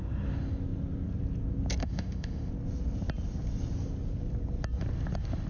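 A steady low engine rumble with a constant hum runs throughout. A short falling vocal sound comes right at the start, and a few light clicks follow as the spinning reel is handled.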